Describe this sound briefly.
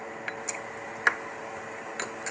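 Eating noodle soup with a fork and spoon: scattered sharp clicks and soft wet mouth sounds.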